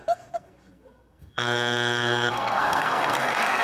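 Game-show strike buzzer sounding once for about a second, marking a wrong answer (the third strike), followed by the studio audience applauding.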